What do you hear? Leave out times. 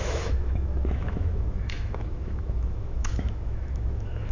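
Close-miked eating sounds: chewing and crunching crisp food, with many sharp mouth clicks and smacks and a few louder crunches, over a low steady hum.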